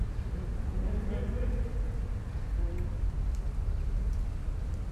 Stallschreiberstraße, Berlin Kreuzberg - residential area, inner yard ambience
Stallschreiberstraße, Berlin Kreuzberg, ambience at an abandoned littel playground between the house, autumn Sunday afternoon
(Sony PCM D50, DPA4060)